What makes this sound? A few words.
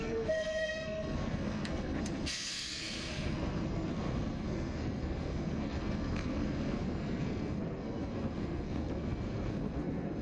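diesel locomotive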